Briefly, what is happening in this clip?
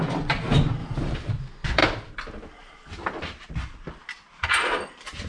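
Irregular light knocks, clicks and rustling.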